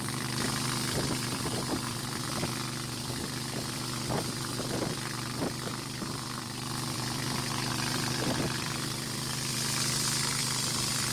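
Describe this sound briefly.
Small motorboat's engine running steadily under way, with a rushing hiss of wind and water over it that swells at times.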